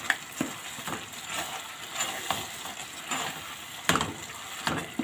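Wooden spoon stirring creamed leafy greens in a steel pot, knocking and scraping irregularly against the pot, with one louder knock about three and a half seconds in.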